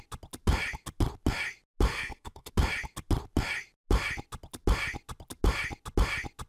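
Beatboxing: a voice making a steady drum beat, with deep kick sounds about one and a half times a second and sharp clicks and hisses between them.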